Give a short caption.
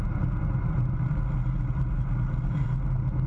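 Steady wind rumble on a handlebar-mounted camera riding on a road bike at about 23 mph, mixed with tyre and road noise, with a few faint clicks.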